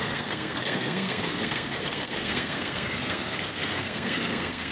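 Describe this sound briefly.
Hail pelting down hard, a dense, steady clatter of countless small impacts.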